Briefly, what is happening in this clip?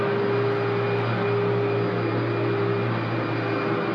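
Commercial upright vacuum cleaner running steadily as it is pushed over carpet, a steady motor hum with the rush of suction, pulling dry soil out of the pile.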